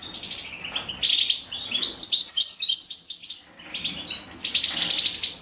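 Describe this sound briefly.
European goldfinch nestlings begging to be fed by the female.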